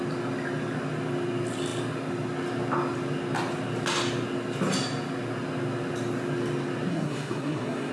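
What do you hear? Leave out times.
Glassware and bar tools being handled: scattered knocks and clinks.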